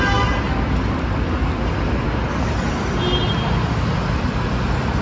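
Steady city road traffic: the continuous noise of passing cars, with a brief high-pitched tone just after the start.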